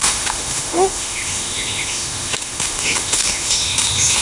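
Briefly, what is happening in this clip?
Irregular sharp clicks of a Norwegian Fjord horse's hooves walking on a gravel lane, with birds chirping faintly in the background.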